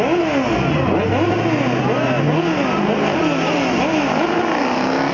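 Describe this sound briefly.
Car engine revved again and again, its pitch rising and falling in quick repeated sweeps, with another engine idling steadily underneath.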